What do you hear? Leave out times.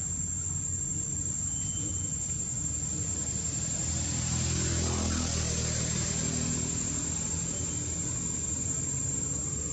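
Steady high-pitched insect drone.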